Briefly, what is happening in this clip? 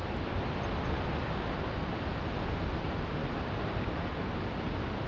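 Ermenek Dam spillway test: two high-pressure water jets, fired from tunnel spillways on opposite sides of the gorge, collide in mid-air so that their energy is broken before the water falls to the riverbed, giving a loud, steady rush of water and spray.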